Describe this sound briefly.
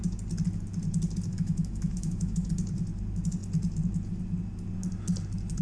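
Typing on a computer keyboard: a run of quick, irregular key clicks while code is written, over a steady low hum.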